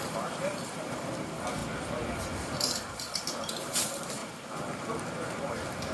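Indistinct voices of people talking at a distance, with a few light clicks or taps about three to four seconds in.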